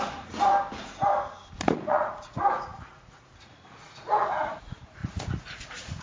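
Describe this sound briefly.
Black-and-tan shepherd-type guard dog barking aggressively at a stranger during guard-dog aggression training.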